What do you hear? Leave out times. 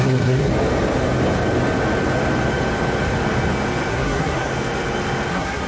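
Tractor and Grimme Tectron 410 self-propelled potato harvester running, a steady machine hum with several steady tones.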